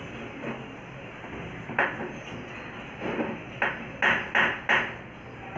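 Chalk tapping and scraping on a chalkboard as strokes are drawn: a series of short, sharp clicks, the three loudest in quick succession near the end.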